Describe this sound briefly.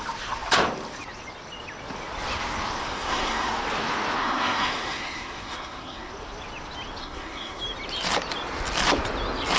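Large knife chopping vegetables on a wooden cutting board.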